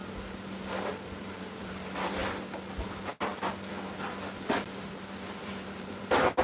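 Hot water cornbread patties frying in oil in a cast iron skillet, a steady faint sizzle. A few short rustles come and go, the last near the end as a roll of paper towels is handled.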